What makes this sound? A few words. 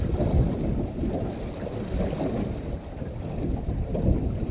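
wind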